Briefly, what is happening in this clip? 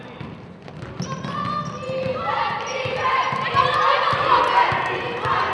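A basketball being dribbled on a hardwood gym floor, short repeated bounces, under players' and spectators' shouts and calls that echo in the gymnasium.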